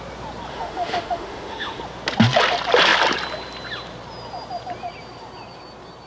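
Something drops into the river with a sudden splash about two and a half seconds in, followed by a brief watery rush. A bird calls now and then in short runs of quick notes.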